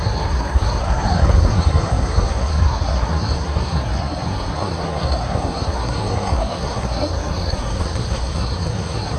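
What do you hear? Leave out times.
Crickets chirping.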